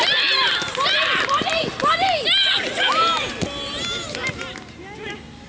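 Several women's voices shouting and calling out on a soccer pitch, overlapping and dying down over the last two seconds. There is a single sharp knock about three seconds in.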